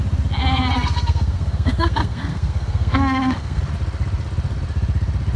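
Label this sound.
goat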